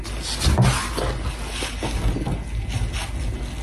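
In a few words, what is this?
chewing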